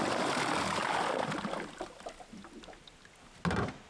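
MotorGuide trolling motor's propeller churning and splashing in shallow creek water, running at the surface and throwing spray. The churning is loud for about two seconds, then dies away, leaving small ticks. A brief, loud burst comes near the end.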